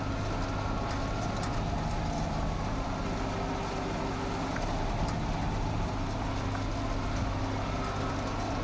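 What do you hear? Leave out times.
A tractor's engine running steadily as it pulls a three-point broadcast seed spreader across a pasture.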